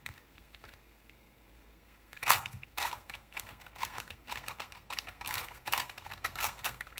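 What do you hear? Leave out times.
Plastic layers of a Crazy 3x3 Plus Mars puzzle cube clicking as they are turned in quick irregular runs.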